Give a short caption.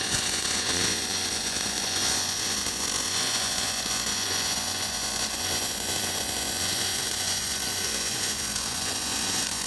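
MIG welding arc from an Eastwood MIG welder, sizzling steadily as one continuous bead is run.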